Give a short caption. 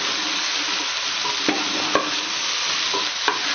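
Beef chunks and sliced onions sizzling in an aluminium pot, frying in their own juices without oil or water. A wooden spoon stirs them, with frequent short knocks and scrapes against the pot.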